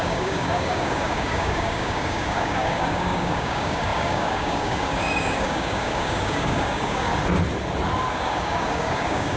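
Express train carriage moving slowly out of a station, heard from aboard: a steady running rumble with platform crowd chatter around it. One sharp knock about seven and a half seconds in.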